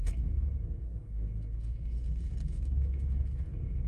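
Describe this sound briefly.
Car driving slowly, a steady low rumble of engine and tyres heard from inside the cabin.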